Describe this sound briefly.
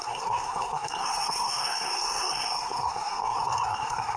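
Scuba regulator breathing heard underwater.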